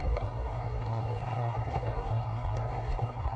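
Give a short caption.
Steady low rumble of wind and road vibration on a handlebar-mounted GoPro in its waterproof housing as a bicycle rides along a wet path in rain, with scattered clicks of raindrops striking the housing.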